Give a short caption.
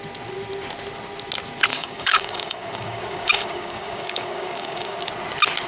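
Small clicks and scrapes of a screwdriver undoing the screws that hold a 2.5-inch hard drive caddy in a laptop.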